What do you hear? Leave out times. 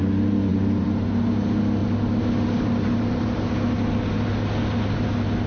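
Mercury 250 Pro XS four-stroke outboard throttling up.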